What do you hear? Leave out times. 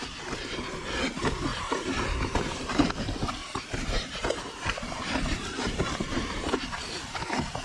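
Full-suspension mountain bike descending a steep rocky trail: tyres clattering over loose stones and boulders, with the bike rattling in a continuous run of small knocks.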